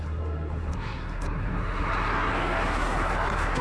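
Film-scene ambience: a steady low hum, with a rushing noise that swells through the second half and a couple of faint ticks near the end.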